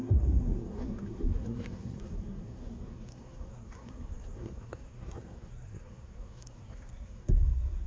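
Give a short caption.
Stand-up paddleboard being paddled: paddle strokes and light water splashing.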